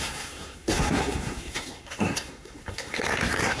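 Plastic snack packets and a cardboard box being handled: a few soft rustles and crinkles, growing busier near the end.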